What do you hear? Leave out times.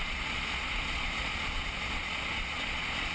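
Briggs & Stratton LO206 single-cylinder four-stroke kart engine running at racing speed, heard onboard with the rush of air as a steady, even, noisy drone.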